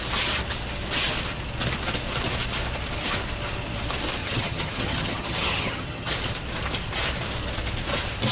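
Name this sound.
ribbon rustling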